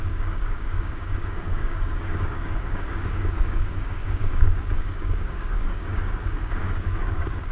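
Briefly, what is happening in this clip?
Wind buffeting the microphone of a camera riding on a moving mountain bike, a steady, gusting low rumble, with fainter road and tyre noise over the asphalt.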